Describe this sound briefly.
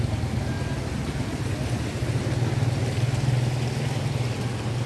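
Motor vehicle engines on the road.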